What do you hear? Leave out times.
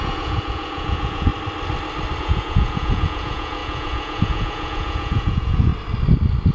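Radio-controlled Peterbilt model truck's electric drive whining.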